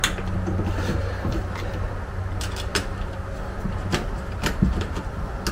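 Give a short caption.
Scattered light clicks and handling noises of hands fitting wires into an inline fuse holder.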